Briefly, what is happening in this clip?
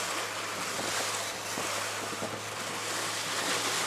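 Small motor fishing boat running at speed over open sea: rushing water and spray along the hull, with heavy wind noise on the microphone.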